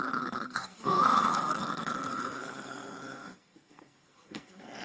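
Chihuahua growling in a long, steady rumble that breaks off briefly about half a second in, comes back louder, then fades and stops.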